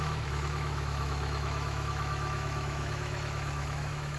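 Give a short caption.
Mahindra jeep's engine running as the jeep drives slowly.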